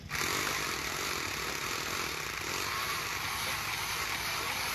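Handheld electric rotary hammer drilling into a concrete slab, starting up about a third of a second in and then running steadily. A low engine rumble runs underneath.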